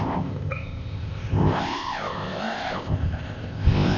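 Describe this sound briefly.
FPV quadcopter's electric motors whining as the throttle goes up and down, the pitch rising and falling in repeated swells.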